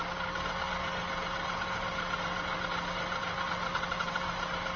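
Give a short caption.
3D-printed model traction engine running steadily while belt-driving a Wilesco toy Ferris wheel: a continuous mechanical pitter-patter with a hum.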